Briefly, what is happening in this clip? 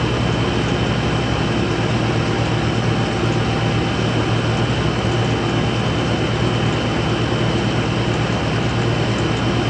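IHI 35J mini excavator's diesel engine running steadily while the boom, arm and upper structure are swung and worked hydraulically, with a faint steady high whine over the engine hum.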